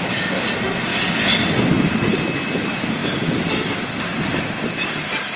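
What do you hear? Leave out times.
Covered hopper cars of a grain train rolling past, with wheels clacking over the rail joints and brief wheel squeals.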